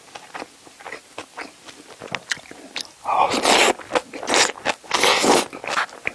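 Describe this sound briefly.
Close-miked, wet chewing and biting of spicy braised seafood and bean sprouts, with a steady run of small clicks.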